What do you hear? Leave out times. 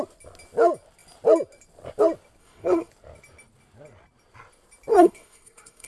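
Hunting dog barking at a wild boar.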